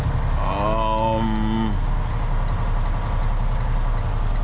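Semi truck's diesel engine running steadily as the truck rolls slowly, heard from inside the cab. About a second in, a brief steady-pitched tone sounds over it for about a second, and there is a single click near the end.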